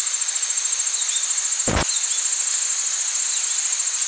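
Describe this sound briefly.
A high, steady, finely pulsing trill like chirping crickets, over a faint hiss.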